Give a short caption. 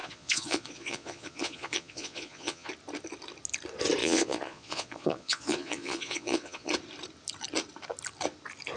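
Close-up eating: chewing and slurping spoonfuls of okroshka, a cold soup, between bites of sausage sandwich. Many small wet smacks and clicks.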